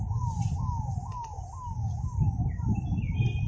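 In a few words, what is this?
bird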